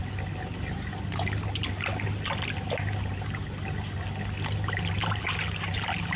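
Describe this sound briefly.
Water trickling in a shallow stream, with scattered small splashes and drips.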